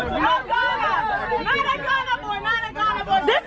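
People chattering: voices talking over one another.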